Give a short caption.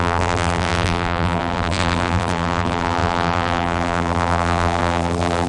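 A Boeing 787-8's jet engines at taxi power.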